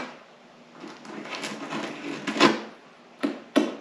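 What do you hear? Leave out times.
A hand deburring tool scraping and clicking around freshly drilled holes in a snowmobile's tunnel, cleaning burrs off the hole edges: a run of short, irregular scrapes with a couple of brief pauses.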